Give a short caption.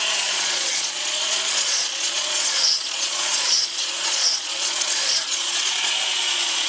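Angle grinder grinding a steel sword blade.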